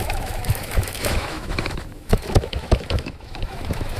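Irregular knocks, clicks and thumps from a baitcasting rod and reel handled right at the microphone while a hooked fish is being fought, over a low rumble.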